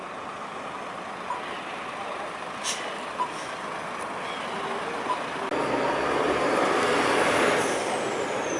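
Rubbish truck working: a steady mechanical running noise with faint short blips about every two seconds and a sharp clack about three seconds in. About two-thirds of the way through it turns louder and fuller, with a high squeal falling in pitch near the end.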